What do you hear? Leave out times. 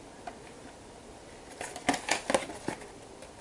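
Handling noise from a boxed Hot Wheels die-cast car.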